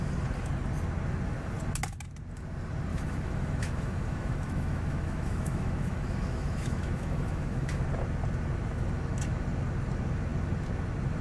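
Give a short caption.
Scattered light metallic clicks from hands working wire strippers and tiny terminal pins on an ignition coil harness, over a steady low rumble of background noise.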